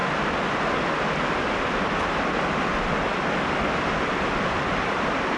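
River water flowing, a steady even rush without breaks.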